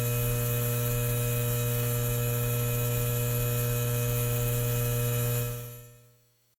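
A steady low electrical hum with a faint hiss, fading in over about half a second and fading out about five and a half seconds in.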